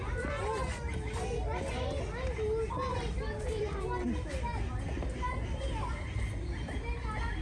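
Children's voices chattering and calling, several voices overlapping at a moderate, steady level.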